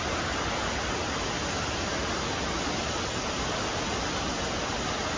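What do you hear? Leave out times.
Burney Falls, a tall waterfall, pouring into its plunge pool: a loud, steady rush of falling water.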